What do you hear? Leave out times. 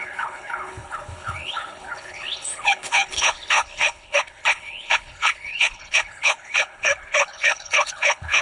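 Wild turkeys calling.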